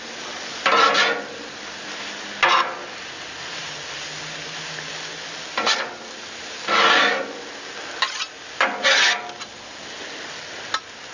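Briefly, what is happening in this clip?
Chicken, peppers, onions and mushrooms sizzling on a Blackstone steel flat-top griddle.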